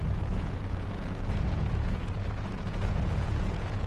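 Helicopter in flight, heard from its open side door: loud, steady rotor and engine noise with wind buffeting the microphone.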